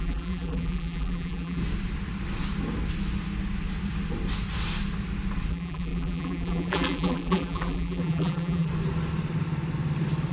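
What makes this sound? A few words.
machine hum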